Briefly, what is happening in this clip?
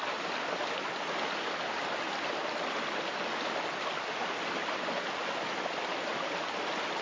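Rocky forest stream running steadily over stones: a continuous, even rush of water.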